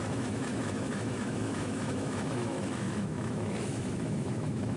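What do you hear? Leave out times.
Drag-race motorcycle engines running and revving, their pitch rising and falling, over a steady loud din.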